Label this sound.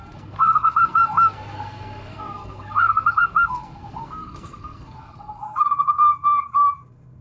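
zebra dove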